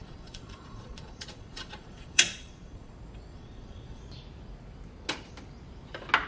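Scattered sharp clicks and knocks of hands handling a wall-mounted power inverter to take it down, the loudest about two and a half seconds in and two more near the end, over low room noise with faint bird chirps.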